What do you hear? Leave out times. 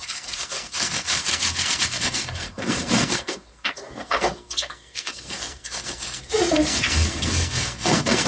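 Paint roller on an extension pole rolling paint onto a plaster wall, a repeated rubbing sound with each up-and-down stroke.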